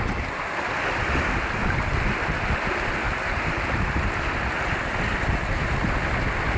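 Wind buffeting the microphone and lake water rushing along the hull of a small sailboat under sail, a steady noisy rush with gusty low rumble.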